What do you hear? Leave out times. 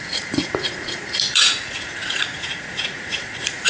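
Irregular metallic clicks, clinks and scrapes of a hard drive's metal casing and internal parts being handled and worked apart by hand.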